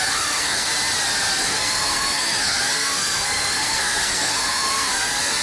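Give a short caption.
FPV quadcopter's brushless motors whining as it flies. The pitch wanders up and down with the throttle.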